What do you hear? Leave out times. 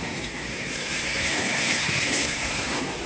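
Black Sea surf washing onto the beach, a steady rushing noise that swells and eases, with wind buffeting the microphone.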